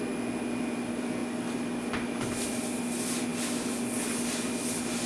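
A steady machine hum, with a single click a little over one and a half seconds in. From about two and a half seconds in, a WypAll X80 wiper cloth rubs across a greasy flat-top griddle in rhythmic strokes, about two or three a second.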